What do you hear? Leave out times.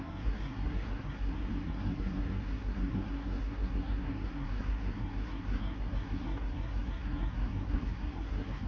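River cruise boat's engine running steadily under way, with water churning in the wake and wind on the microphone.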